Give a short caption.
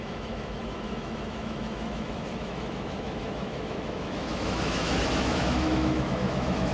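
Diesel-electric freight locomotives B80, P17 and S317 rolling slowly past at the head of a grain train.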